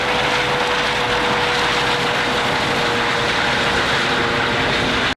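Rescue helicopter climbing away overhead: steady rotor and turbine noise with a constant whine, cutting off suddenly near the end.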